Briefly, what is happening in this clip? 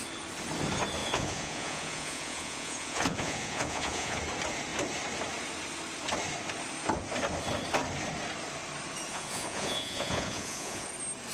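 Labrie automated side-loader garbage truck at work: diesel engine running while the hydraulic arm sets one cart down and lifts the next, with repeated knocks and clatters from the carts and arm and hisses of the air brakes.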